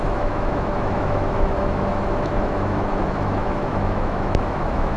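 Mountain river swollen with spring snowmelt rushing over rocks: a steady, full white-water rush. Two short clicks come through near the end.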